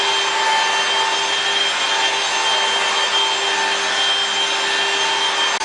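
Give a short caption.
Festool electric machine polisher running on car paint: a steady whine with a hiss.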